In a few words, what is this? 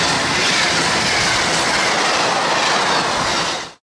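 train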